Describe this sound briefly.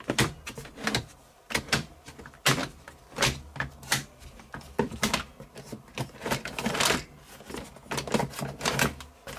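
Plastic toy and airsoft guns clattering and knocking against one another in a cardboard box as a gloved hand rummages through them: an unbroken run of irregular clicks and clacks.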